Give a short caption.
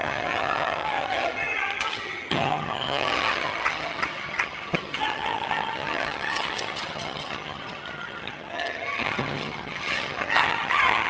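Live rink-hockey game sound: players calling out, with several sharp knocks of sticks striking the hard ball and the ball hitting the boards.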